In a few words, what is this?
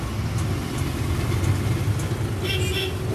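bus engine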